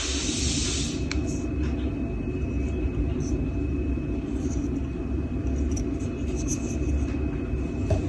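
Handling noise: fingers gripping and turning an aluminium-cased Geiger counter, a steady low rubbing rustle that cuts off abruptly near the end.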